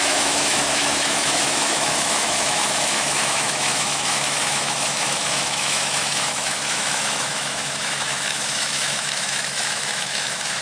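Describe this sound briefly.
Vintage tractor engine running among loud rushing noise that slowly fades.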